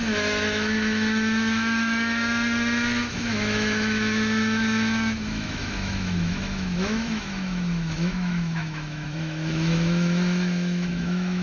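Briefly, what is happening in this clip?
Tuned Alfa Romeo twin-cam four-cylinder engine heard from inside the car's cabin at full racing pace. Its pitch climbs steadily in each gear and drops sharply at each gear change.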